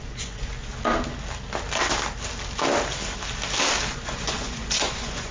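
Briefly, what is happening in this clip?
Plastic bubble wrap and tape crinkling and crackling as the wrapping is cut with a utility knife and pulled apart by hand. The sound comes as irregular sharp crackles and rustles in clusters.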